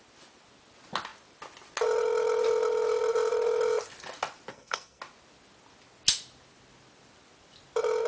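Telephone ringback tone heard over a speakerphone, the ringing of an outgoing call not yet answered: a steady buzzy ring lasting about two seconds, then the same ring again about four seconds later. A few sharp clicks and one louder knock fall between the rings.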